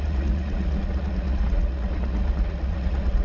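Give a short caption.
Single-engine Cessna's piston aircraft engine idling steadily, its propeller turning slowly.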